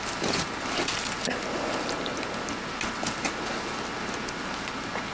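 Footsteps crunching and rustling in dry fallen leaves, a few irregular crackles with the loudest about one and a half seconds in.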